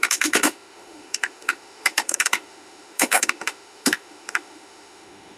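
Typing on a computer keyboard: irregular keystrokes, some single and some in quick runs of three or four clicks.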